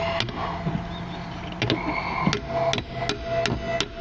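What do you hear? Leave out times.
Hammer blows on a socket, driving a new snap ring onto a snowmobile electric starter's pinion shaft: a long, irregular series of sharp metallic strikes, several leaving a brief ringing tone. The ring is not yet going on; the blows are not landing squarely because the hands and socket are oily.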